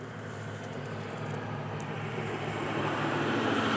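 A motor vehicle approaching, its engine and road noise growing steadily louder.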